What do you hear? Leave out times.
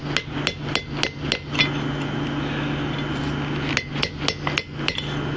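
Hand hammer striking a punch driven into a hot, flattened steel railroad spike on an anvil, punching the hole that will catch a bottle cap.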